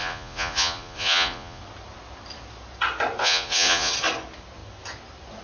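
Hand tools and steel bolt hardware clinking and scraping in a handful of short, sharp clicks, the loudest about a second and a half and three and a half seconds in, as bolts are fitted and tightened by hand on a truck frame.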